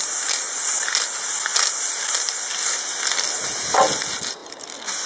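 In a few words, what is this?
spray can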